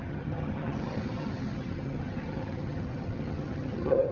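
DEMU train's diesel engine running with a steady low hum as the train rolls slowly along the platform. A short pitched squeal stands out near the end.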